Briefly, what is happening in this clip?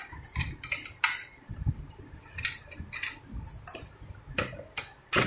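Irregular clicks and light knocks of a fingerprint door lock being handled, its lever handle and thumb-turn worked by hand, with a few dull thumps.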